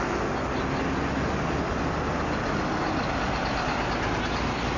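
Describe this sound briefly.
Steady city street traffic noise.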